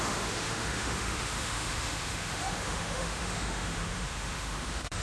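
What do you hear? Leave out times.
Steady low rumble and rushing noise of a car driving along a flooded, rain-wet road, heard from inside the cabin.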